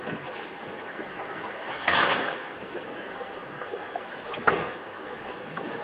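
Water washing along a sailing yacht's hull under way, a steady low rush with two louder swooshes, about two and four and a half seconds in.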